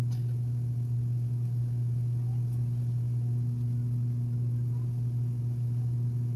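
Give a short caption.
Turboprop airliner's engine and propeller heard from a window seat beside the nacelle while the plane climbs after takeoff: a loud, steady low drone with no change in pitch.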